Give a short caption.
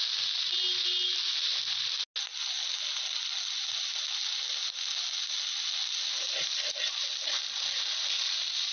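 Fish sizzling as it fries in hot oil: a steady, loud hiss.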